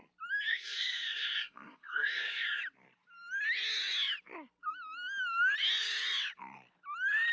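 Orangutan calling: about five high, breathy calls of about a second each, each rising in pitch and then bending, with short low grunting sounds between them.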